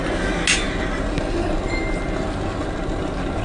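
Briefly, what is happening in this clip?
Kitchen utensil clinking against a cooking pot.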